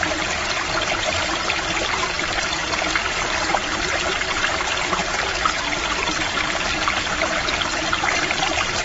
Sainte-Énimie, France - Stream
After an horrible night in the tempest, a peaceful little stream, hurtling the mountain.
5 March 2015